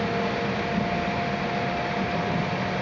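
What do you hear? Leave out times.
Steady running noise of an E6 series Shinkansen car heard from inside the cabin as the train approaches its terminal stop.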